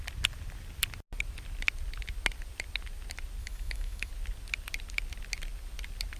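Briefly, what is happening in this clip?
Irregular sharp ticks and taps of raindrops hitting the camera, over a low rumble.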